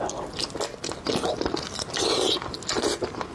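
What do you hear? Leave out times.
Close-miked eating of sheep blood sausage: steady biting and chewing with dense, irregular wet smacks and clicks of the mouth throughout.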